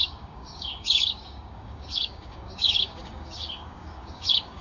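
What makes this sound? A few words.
bird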